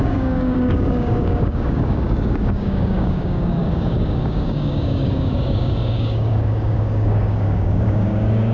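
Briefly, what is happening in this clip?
Kawasaki ZX-9R inline-four engine running at moderate revs under heavy wind rush on the bike-mounted camera.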